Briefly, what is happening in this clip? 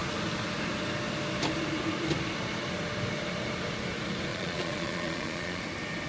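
Eldorado gun drilling machine running.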